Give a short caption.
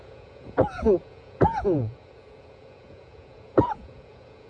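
A man coughing over and over in short bouts of one to three coughs, each cough sliding down in pitch.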